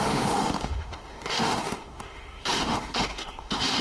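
Pea gravel sliding off a metal spade and landing in a plastic-lined tyre, in about four bursts roughly a second apart.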